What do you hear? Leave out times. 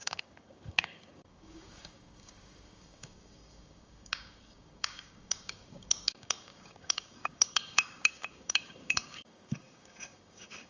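Silicone spatula stirring and pressing cream cheese in a glass measuring jug: soft sticky squelches with irregular taps and clinks of the spatula against the glass.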